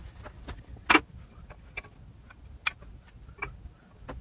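Scattered light clicks and knocks of wooden blocks and a tool being handled on a workbench, the loudest about a second in.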